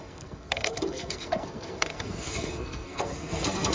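Plastic locking filler cap on an excavator's tank being unlocked with a key and twisted off, clicking as it turns, with a metal keychain jangling against it; the clicking comes faster toward the end.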